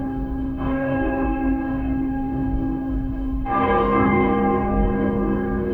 2 DPA 4060 recording the Midnight bells of the Munster Ulm
Ulm, Germany, December 2014